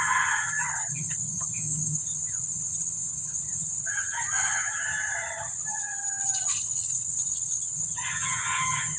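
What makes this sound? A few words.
rooster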